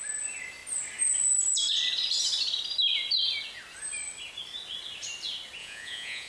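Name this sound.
songbird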